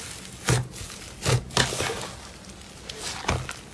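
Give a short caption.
Slime being handled.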